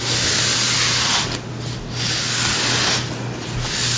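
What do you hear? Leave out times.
A hand wiping oil into a wooden cutting board.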